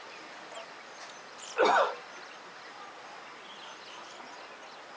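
A single loud cough about one and a half seconds in, over a quiet outdoor background with faint bird chirps.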